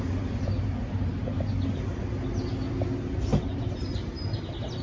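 A steady low mechanical hum with a few faint, short bird chirps from about halfway through, and a single click.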